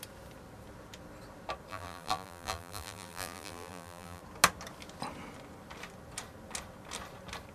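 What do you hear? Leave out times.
Scattered small clicks and taps of a screwdriver working at the screws of a Quantum hard drive in a metal computer chassis.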